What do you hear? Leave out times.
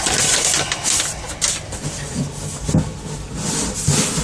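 Cardboard shipping box being handled and turned over, its clear plastic wrap crinkling in repeated rustles, with occasional sharp clicks and a few dull thumps as the box is knocked and set down.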